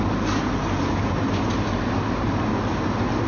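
A steady low mechanical hum, like room machinery, runs under the window. There is one faint light click about half a second in.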